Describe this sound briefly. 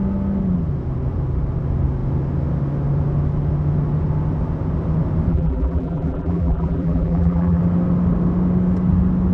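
Cabin sound of a 2024 Volkswagen Jetta driving at speed: the 1.4-litre turbocharged four-cylinder engine hums steadily under road and tyre noise. The hum steps up and down in pitch a few times.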